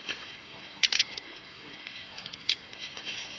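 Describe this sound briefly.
Thin plastic bag and bubble wrap crinkling and rustling as they are handled and cut open with a utility knife.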